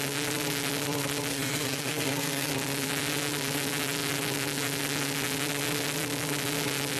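Multirotor drone's brushless motors and propellers running steadily while it hovers in place, recorded close and loud by the onboard camera: a constant hum over a dense whir that holds level throughout.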